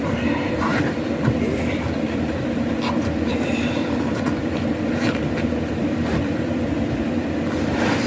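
Steady running hum of an electric fan, with a few short handling rustles and clicks over it.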